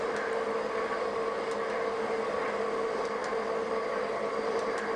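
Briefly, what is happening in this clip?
Klopp 425 metal shaper running a finishing pass: a steady machine hum with one strong held tone and a few faint ticks now and then.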